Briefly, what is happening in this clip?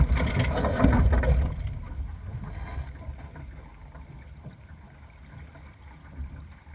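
Wind buffeting the microphone over water rushing and slapping along a sailing dinghy's hull.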